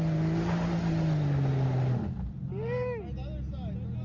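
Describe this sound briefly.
Jeep SUV engine revving hard as it climbs a dirt hill.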